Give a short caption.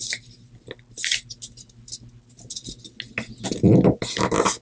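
A thin square sheet of paper rustling and crinkling faintly as hands fold it and press the creases flat, in short irregular swishes and crackles.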